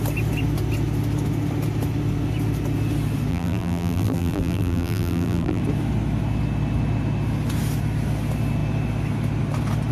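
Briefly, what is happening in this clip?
Cayuga ducklings peeping in short, high bursts of peeps that come in a few clusters, over a steady low hum.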